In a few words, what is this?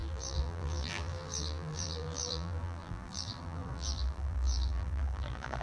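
bird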